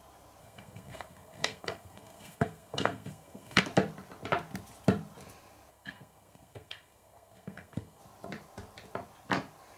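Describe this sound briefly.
Chunky Kid K'nex plastic pieces clicking and tapping against each other and the wooden tabletop as they are picked up and pressed together: a scattered, irregular run of light clicks.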